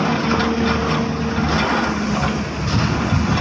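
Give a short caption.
Excavator diesel engines running steadily with a hydraulic hum.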